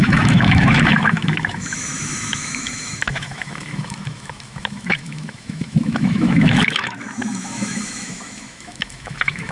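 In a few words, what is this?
scuba regulator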